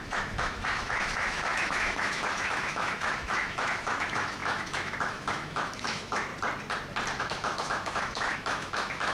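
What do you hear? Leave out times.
Audience applauding.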